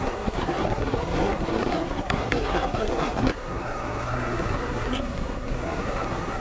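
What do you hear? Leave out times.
Yamaha R15 V3's single-cylinder engine running as the motorcycle rides through traffic, its pitch rising and falling with speed, under steady wind and road noise.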